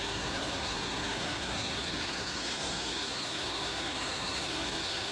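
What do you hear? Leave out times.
Perkins 1004-40T four-cylinder turbocharged diesel engine running steadily on a test stand, exhausting through an upright muffler.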